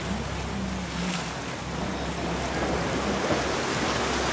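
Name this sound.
wind and water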